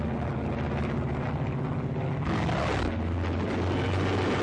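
Piston aircraft engines droning steadily as two fighters manoeuvre overhead, with a noisy rush over the low engine note, which shifts about halfway through.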